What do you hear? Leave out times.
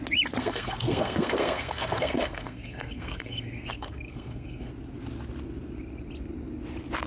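Young Muscovy ducks giving short, soft high peeps.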